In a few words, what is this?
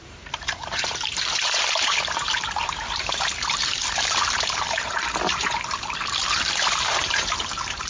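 pouring water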